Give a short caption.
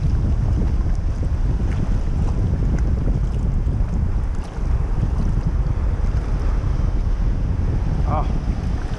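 Wind buffeting the camera microphone as a heavy low rumble, with water lapping and small splashes against the board.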